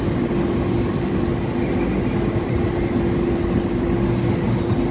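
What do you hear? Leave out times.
Double-deck electric train at the platform giving off a steady electrical hum, one held tone over a low rumble.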